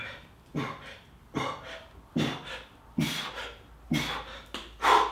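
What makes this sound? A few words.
breathing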